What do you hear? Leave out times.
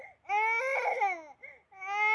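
Baby crying.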